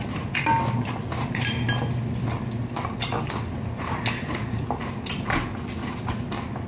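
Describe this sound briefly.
Two people eating: chewing and biting, with chopsticks and spoons clicking against stainless-steel bowls and ceramic dishes at irregular moments.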